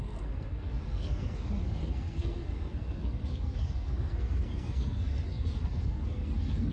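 Electric commuter train approaching from a distance, a low rumble that grows slowly louder, with faint bird chirps.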